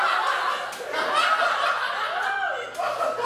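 Audience laughing at a punchline in a small theater, with a few voices and chuckles mixed in; the laughter eases off briefly twice.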